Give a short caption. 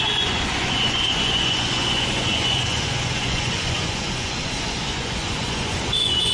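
Busy street traffic: a steady hum of engines.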